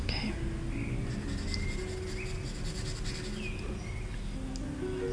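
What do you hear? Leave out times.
Graphite pencil hatching on paper, faint short scratching strokes of shading.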